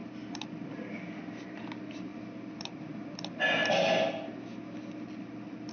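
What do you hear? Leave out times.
Computer mouse clicking, about six sharp single clicks spread out with pauses between them.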